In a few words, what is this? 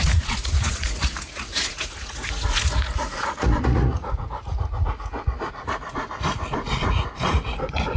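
dog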